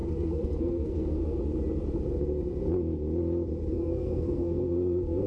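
Honda CB1000 inline-four motorcycle engine running steadily while being ridden, its pitch wavering slightly as the throttle changes.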